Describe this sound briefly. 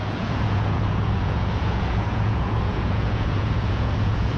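Road traffic on a multi-lane road: a steady wash of tyre and engine noise, with the hum of passing vehicles swelling and fading.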